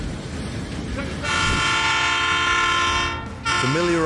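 Rumbling noise, then a train horn sounding one long steady blast of about two seconds, starting about one and a half seconds in and cutting off sharply.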